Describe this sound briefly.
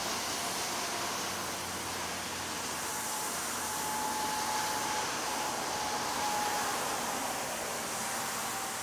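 Steady rush of heavy vehicle and machinery noise.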